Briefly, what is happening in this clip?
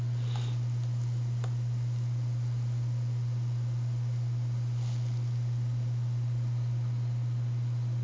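A steady low electrical hum, the loudest thing throughout, with a few faint crackles of flux and solder melting on a soldering iron tip on a circuit-board joint.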